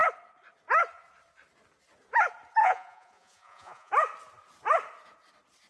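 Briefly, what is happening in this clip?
West Siberian Laika barking at a bear it has treed: sharp barks in quick runs of two to five, with short pauses between.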